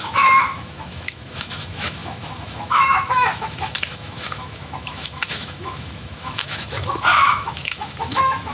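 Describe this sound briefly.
Chickens clucking, about eight short calls spread over the stretch, with sharp knocks in between.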